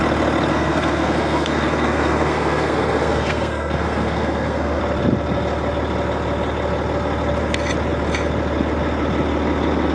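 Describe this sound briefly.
Volvo L220F wheel loader's diesel engine idling steadily, with a deep, even hum and a few light clicks over it.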